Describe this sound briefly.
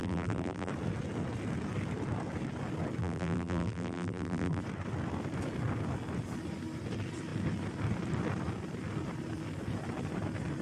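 Motorboat under way at speed: its engine drones steadily beneath wind buffeting the microphone in irregular gusts.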